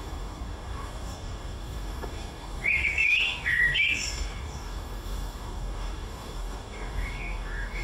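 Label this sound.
bird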